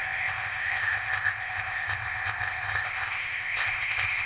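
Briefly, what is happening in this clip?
HTC rechargeable beard trimmer running with a steady buzz as its blades, set short with the adjustable comb, cut through beard stubble on the chin, with a fine crackle of hair being clipped.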